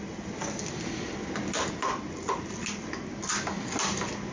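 Tin cans of condensed soup being handled and opened: a string of sharp clicks and taps, about six in all.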